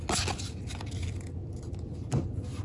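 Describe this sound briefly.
Baseball trading cards being handled, with faint rustling and two short clicks.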